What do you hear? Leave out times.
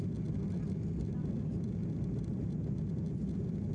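Jet airliner cabin noise in the climb after takeoff, heard inside the cabin: the engines and rushing air make a steady low drone.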